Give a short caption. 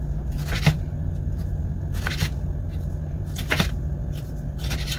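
Knife slicing a tomato on a wooden cutting board.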